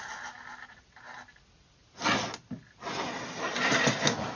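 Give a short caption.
Element RC Trailrunner 1/10-scale crawler's electric motor and gearbox whirring in short bursts of throttle as it crawls over the obstacle, with scrapes and knocks of tyres and body against the wood. The sound comes in about five irregular bursts, fairly quiet.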